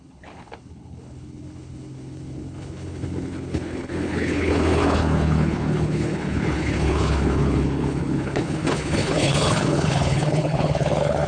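Motor vehicles passing on the road close by: engine noise builds over a few seconds and stays loud, with two sharp clicks about eight and a half seconds in.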